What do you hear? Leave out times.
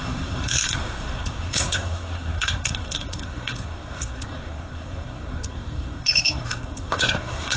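Small hand ratchet clicking in short, irregular runs as it turns the bolts of a two-piece brake rotor, snugging the ring to its hat.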